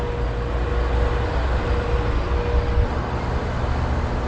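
Steady low drone of a running engine, with a thin steady tone above it that stops about three seconds in.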